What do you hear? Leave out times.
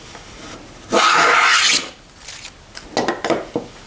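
Wooden molding plane cutting a profile in a wooden board.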